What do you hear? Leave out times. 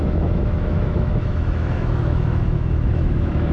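Motorcycle running at a steady cruise on the road, with wind rushing over the microphone.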